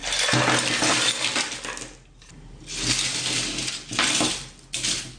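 A pile of small e-waste parts (broken circuit boards and plastic and metal pieces) tipped out of a wooden tray onto a work mat, clattering and scattering in several bursts with short pauses between.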